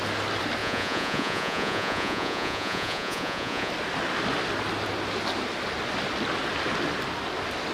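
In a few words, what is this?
water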